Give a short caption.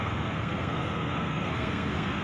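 Steady, loud mechanical drone of a car ferry's machinery heard on its vehicle deck: a constant rumbling noise with a thin steady whine above it.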